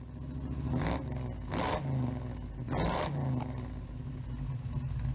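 A car engine revving: three quick blips of the throttle, each rising and falling in pitch about a second apart, then running steadily.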